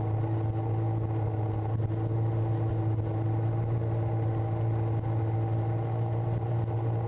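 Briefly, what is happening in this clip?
Sea-Doo personal watercraft engine running steadily at cruising speed, heard through a waterproof camera case.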